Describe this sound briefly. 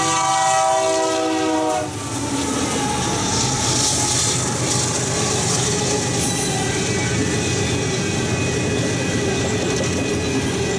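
Diesel locomotive's air horn sounding a long blast, a short one and a long one at a grade crossing, its chord dropping in pitch as the locomotive passes.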